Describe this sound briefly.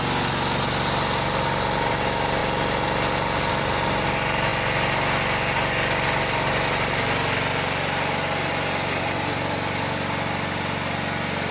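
Small portable generator engine, converted from petrol to bottled LPG with a gas regulator standing in for its carburettor, running steadily.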